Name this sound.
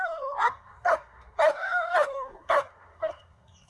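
dog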